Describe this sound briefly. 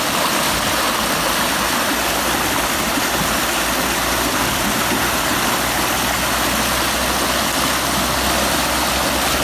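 Storm runoff gushing out of a full concrete culvert pipe and rushing across flooded ground: a steady, even rush of water.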